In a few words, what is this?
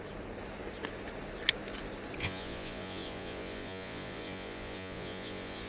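insect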